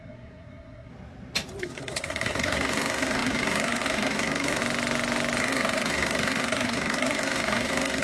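Film projector starting up: a faint hiss, a click about one and a half seconds in, then a rapid clatter that builds over about a second and runs on steadily with a whir.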